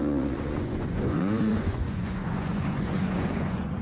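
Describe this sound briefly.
Suzuki RM-Z four-stroke motocross bike engine heard from the rider's helmet, its revs rising and falling over and over as the throttle is opened and shut through the track's corners and straights.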